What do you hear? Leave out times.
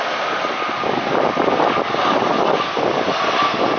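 Citilink Airbus A320-200's jet engines running at approach power as it flares and touches down.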